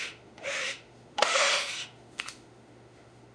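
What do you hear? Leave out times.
Knife cutting through a boneless beef chuck roast on a cutting board, trimming off fat.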